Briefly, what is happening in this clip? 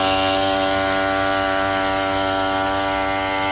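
Small boat motor running at a constant speed.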